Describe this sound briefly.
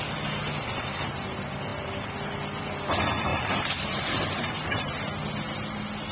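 An excavator's diesel engine runs steadily as it demolishes a house.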